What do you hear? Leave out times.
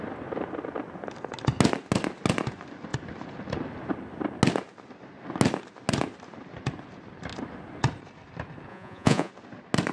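Fireworks display.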